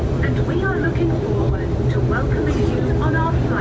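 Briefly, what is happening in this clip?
ATR 72-600 turboprop engines (Pratt & Whitney PW127M) running with their propellers turning, heard inside the cabin as a steady, even drone with a deep hum and several higher steady tones. Voices talk over it throughout.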